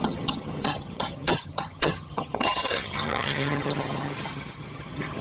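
A metal hand tool clinks and knocks against a Honda Grand motorcycle engine. A quick, irregular run of sharp metallic clicks comes between about a half and two and a half seconds in.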